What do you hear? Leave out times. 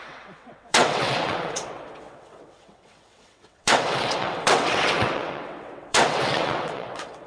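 Rifle gunfire from several shooters.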